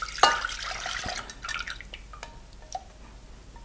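Thick sugared milk pouring and dripping from a small bowl into a glass Pyrex measuring cup, guided off a silicone spatula. It is faint, with a louder splash about half a second in and a few light ticks later on.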